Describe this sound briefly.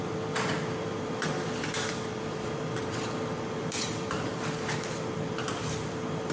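Metal spatulas clinking and scraping on a steel ice-cream cold plate.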